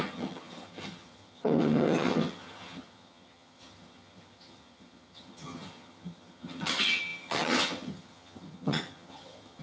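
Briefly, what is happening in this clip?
Insulated fabric walls of a Clam Jason Mitchell ice fishing shelter rustling and its support bars knocking as they are taken out, in irregular bursts.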